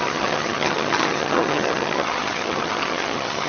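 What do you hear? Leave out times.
Daewoo 255LC-V tracked excavator working: its diesel engine and hydraulics run steadily as it digs and loads soil into a dump truck, with a few short knocks scattered through.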